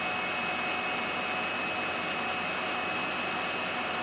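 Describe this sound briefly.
Stationary diesel locomotive's engine running loud.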